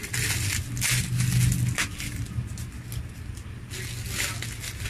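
Plastic cutlery wrapper being crinkled and torn open by hand, with sharp crackles about a half and one and a half seconds in, over a low steady hum.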